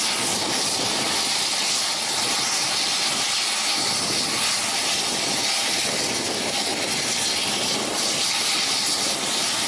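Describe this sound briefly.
A Saab 340B's two General Electric CT7 turboprop engines running steadily at low power on the ground, propellers turning. It is a constant high-pitched turbine whine over propeller noise.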